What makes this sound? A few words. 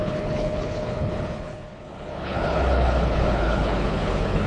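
aircraft tug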